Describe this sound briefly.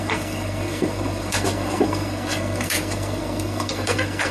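Scattered light clicks and taps from handling a frozen CD-ROM drive and pressing its front, over a steady low hum. No motor or tray sound comes from the drive: it has failed the sub-zero test.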